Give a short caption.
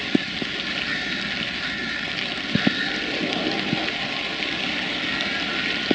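Steady hiss of light rain falling, with scattered sharp ticks of drops striking something close by.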